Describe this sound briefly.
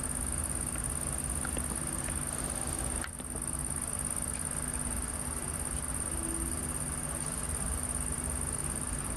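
Insects, crickets or bush crickets, chirring in a continuous high-pitched band over a low steady hum.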